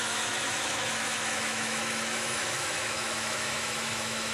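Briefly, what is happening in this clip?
Jet airliner's engines running loud and steady.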